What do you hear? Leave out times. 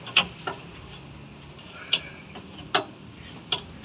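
Hand tools knocking and clicking on metal in irregular sharp strikes, about ten in all.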